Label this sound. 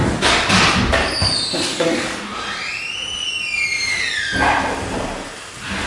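thump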